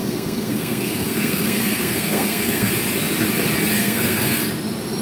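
Steady low rumbling background noise with a hiss over it; the hiss swells from about a second in and eases off near the end.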